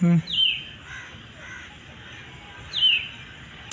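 Bird calls, a short harsh call and then two sharp falling calls, followed near the end by the sudden loud crack of a gunshot from the scoped rifle aimed at the bird.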